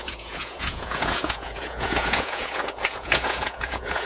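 Crinkling and rustling of a padded paper mailer as a small plastic-bagged item is pulled out of it, with scattered light clicks and taps.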